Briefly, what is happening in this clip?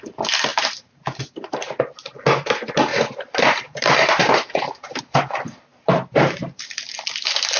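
Plastic wrapping crinkling and tearing as a trading-card box and its pack are opened by hand.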